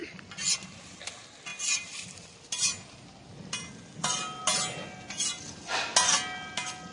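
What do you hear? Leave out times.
A spoon stirring and scraping in a pan of sizzling food.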